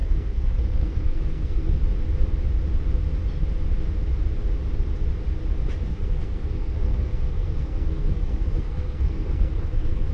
Soundscapes > Other
250710 11h45ish Baziège-Bram OMK1
Subject : On a travel form TLS to Carcassonne, here cut from Baziège to Bram. Date YMD : 2025 July 10. 11h45 ish. Location : In train Occitanie France. Soundman OKM 1 Weather : Processing : Trimmed in Audacity.
July, vehicle-ambience, Train, OKM1, FR-AV2, travel, Soundman, Juillet, Tascam, Binaural, France, field-recording, summer, 2025, SNCF